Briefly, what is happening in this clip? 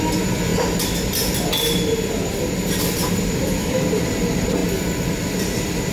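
Metal spatulas clinking against a teppanyaki griddle now and then, over a steady low rumble.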